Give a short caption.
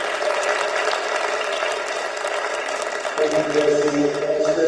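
Audience applauding.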